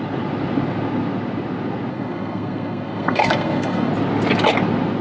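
A blunt being lit with a disposable lighter, heard as three short scratchy clicks and puffs about a second apart in the second half. Under them runs a quiet, steady car-cabin hum.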